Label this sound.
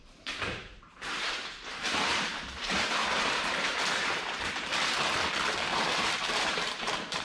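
plastic bag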